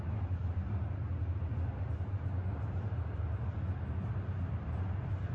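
Toronto Rocket subway train running along the track, heard from inside the passenger car: a steady, loud low rumble with a rushing noise over it.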